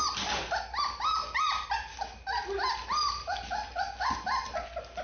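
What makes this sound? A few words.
puppy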